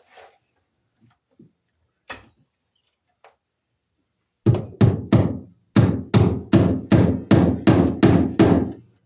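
Hammer driving cable staples into a wooden floor joist to fasten yellow 12/2 electrical cable: a single tap, then a run of about a dozen quick, sharp blows, roughly three a second, with a brief pause partway through.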